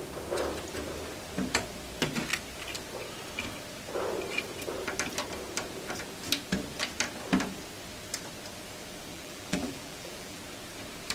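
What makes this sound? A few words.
wire handling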